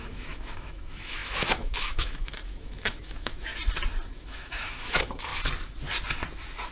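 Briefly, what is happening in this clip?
Pages of a large art book being turned by hand: a run of irregular paper rustles and swishes as the sheets are lifted, flipped and smoothed flat.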